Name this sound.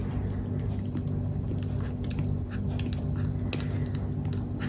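kitten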